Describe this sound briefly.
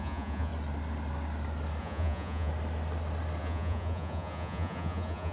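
Heavy diesel engine of earthmoving equipment running hard, a loud deep drone.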